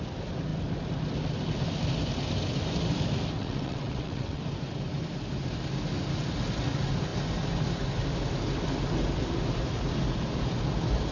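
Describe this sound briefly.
Automatic car wash heard from inside the car's cabin: water spraying and pattering on the windscreen and body over a steady low rumble.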